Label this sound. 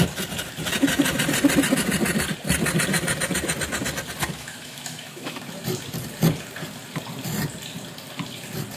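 hand saw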